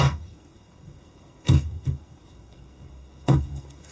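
A deck of oracle cards handled by hand: several short, sharp clicks of cards being tapped and snapped, a second or two apart.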